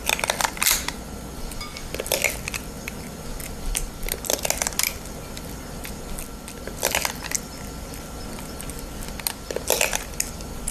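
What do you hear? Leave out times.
Stainless spring-release scoop clicking and scraping as thick, sticky lupin-flour dough is scooped and dropped into a metal muffin tin.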